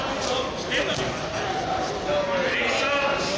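Indistinct shouting and talk from coaches and spectators, echoing in a large gym, with one sharp knock about a second in.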